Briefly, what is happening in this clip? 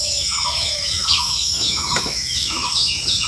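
Background animal sounds: a steady high insect drone.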